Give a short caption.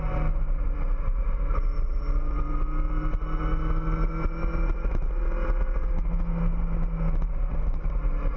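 Kawasaki ZX-14R's 1441 cc inline-four engine running under way, its pitch rising and falling gently in several slow swells with no sharp shifts. Heavy wind rumble on the microphone sits under it throughout.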